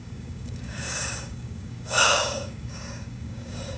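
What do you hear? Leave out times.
A man breathing audibly close to the microphone: three or four short breaths or sniffs.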